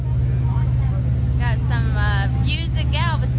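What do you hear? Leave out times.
Outboard engines of a motorboat running at steady speed: a constant low drone, with the rush of wind and water over it.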